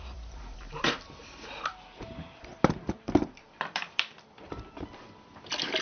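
A person coughing and spitting over a basin of water in a string of short, sharp bursts, with a cluster near the end. It is the choking reaction to a mouthful of dry ground cinnamon.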